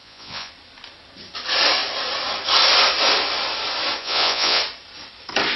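A hand rubbing across the carved foam surface of a fuselage master plug in a few long, faint, scratchy strokes, starting about one and a half seconds in.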